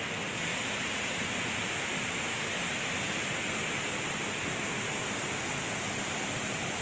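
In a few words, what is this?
waterfall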